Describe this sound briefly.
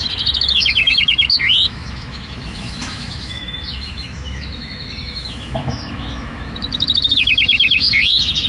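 Several male chaffinches singing their short songs, a fast run of notes ending in a downward flourish, as in a finch-singing contest.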